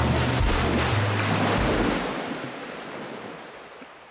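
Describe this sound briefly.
The closing fade of an ambient track.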